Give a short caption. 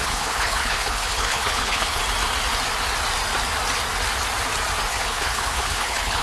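Steady hiss of falling water, even and unbroken, with a low rumble underneath and a few faint, short high tones here and there.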